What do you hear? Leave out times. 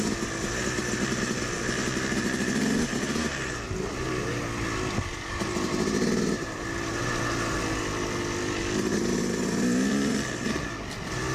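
Yamaha 250 two-stroke dirt bike engine being ridden hard.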